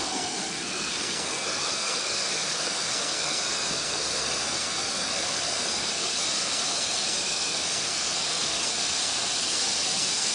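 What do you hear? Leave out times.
Waterfall pouring into a pond: a steady, loud rush of falling water, its tone slowly shifting.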